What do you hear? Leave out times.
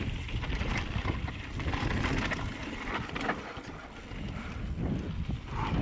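Wind rushing over the microphone, with tyre rumble and a scatter of knocks and rattles from a Vitus Sommet mountain bike in motion.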